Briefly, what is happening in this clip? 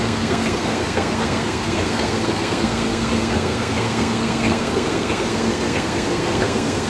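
R160A subway train standing at the platform, its air-conditioning and equipment giving a steady rushing hum with a constant low tone.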